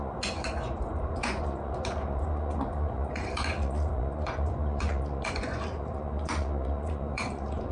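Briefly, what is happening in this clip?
Utensil clinking and tapping against a bowl while the spring-roll filling is mixed.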